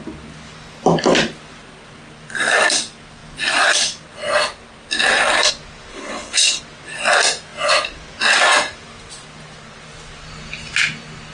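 Pencil scratching over plywood in a series of short separate strokes, tracing a line around a plywood box frame. A few sharp wooden knocks come in between as the frame is moved.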